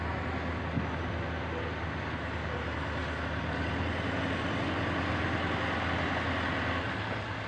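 Caterpillar 426F2 backhoe loader's diesel engine running steadily as the machine drives up, getting a little louder through the middle and easing off near the end. A single knock sounds about a second in.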